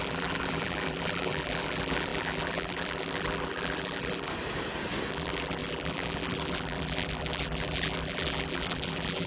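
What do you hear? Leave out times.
Freight train cars rolling past at close range: a steady rumble of steel wheels on rail with continual clickety-clack over the rail joints.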